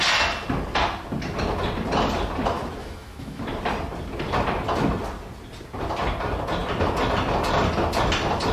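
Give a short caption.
Footsteps and knocks of a person climbing the steel end-frame ladder of a MetalTech baker-style scaffold and walking across its plywood deck, with the frame rattling as it shifts.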